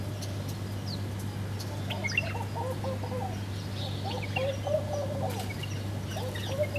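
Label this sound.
dove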